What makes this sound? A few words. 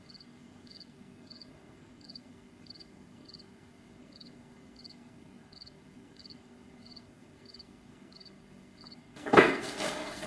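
cricket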